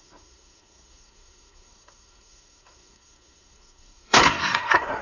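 A single shot from a .30-06 Remington 710 bolt-action rifle fitted with a clamp-on muzzle brake, sudden and very loud, about four seconds in, echoing back and dying away over about a second. Before it, only a few faint ticks.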